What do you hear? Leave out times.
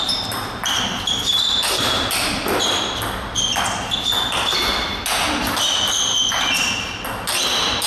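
Table tennis rally.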